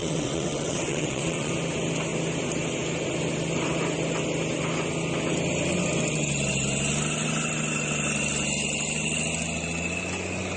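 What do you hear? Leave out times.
Diesel engines of a crawler bulldozer and a Cat hydraulic excavator running, the engine note dipping and rising now and then as the machines work. A steady high whine sounds with them.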